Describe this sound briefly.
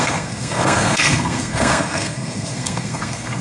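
Metal ladle clinking and knocking against an aluminium stock pot and a metal baking tray as boiled chicken pieces are scooped out of the broth and set down.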